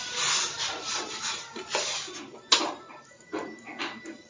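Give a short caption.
A metal spoon stirring coffee in a glass mug: liquid swishing.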